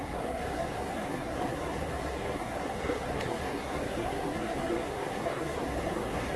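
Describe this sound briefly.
Class 66 diesel locomotive's two-stroke V12 engine running steadily under way, heard from inside the cab, over the rumble of wheels on the track with a few faint clicks as they run over rail joints and points.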